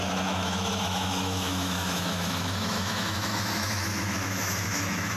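Engines of a field of small stock race cars running together, a steady drone.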